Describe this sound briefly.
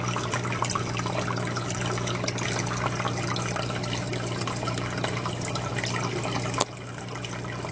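Aquarium air bubbler and filter: steady bubbling and trickling water over a constant low hum.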